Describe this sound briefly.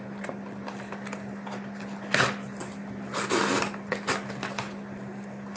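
Cardboard toy box being cut open and unpacked.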